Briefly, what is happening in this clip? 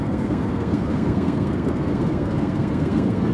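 Steady road and tyre noise heard inside a car cruising at freeway speed: an even low rumble.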